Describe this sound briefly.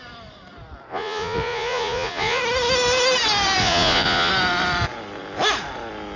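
TLR 8ight XT nitro truggy's small glow engine revving hard in a high whine, the pitch sweeping up and down as the throttle is blipped, dropping away in short gaps between bursts. A few sharp knocks come through early on.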